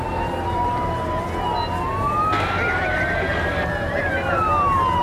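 Several fire-truck wailing sirens overlapping, each slowly rising and falling in pitch, over a steady low rumble, with a brief hiss about halfway through.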